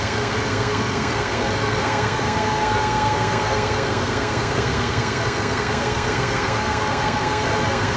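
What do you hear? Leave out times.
Two-stage gas furnace running in low stage, its draft inducer fan and lit burner making a steady whir with a thin steady tone; the circulating blower is not yet running.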